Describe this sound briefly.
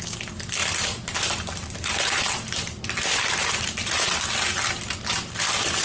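Clear plastic wrapping around a bundle of bagged diamond-painting drills crinkling as it is handled, in uneven rustles that come and go.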